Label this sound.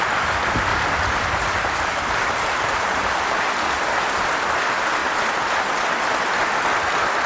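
applause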